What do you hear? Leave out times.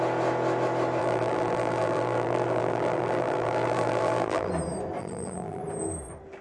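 A Porsche 911 GT3 R race car's flat-six engine, heard from inside the cockpit, running at a steady, unchanging speed.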